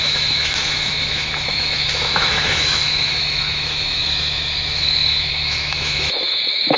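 Night insect chorus: a steady high-pitched trill over a low hum. The hum stops abruptly near the end, and a couple of sharp knocks follow just after.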